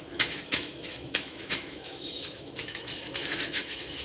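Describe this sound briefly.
Rustling and light crackling of a layered lachha paratha handled in the hands as it is lifted off the plate.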